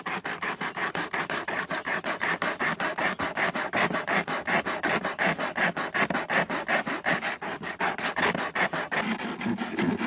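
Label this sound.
blade sawing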